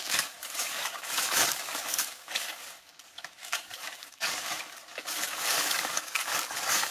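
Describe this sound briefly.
Dry palm leaves rustling and crackling as they are dragged out of a heap and gathered by hand into a bundle, with many sharp crisp clicks of stiff leaf stems.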